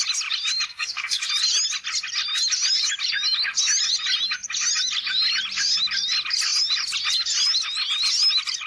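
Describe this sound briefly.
Dense, continuous chorus of many small songbirds chirping and calling over one another, loud and unbroken: a 'ribut' (agitated, noisy) bird-lure recording of the kind played to draw wild small birds in.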